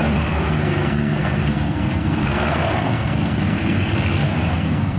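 Many demolition-derby minivan engines running and revving at once, a dense steady engine noise with no single vehicle standing out.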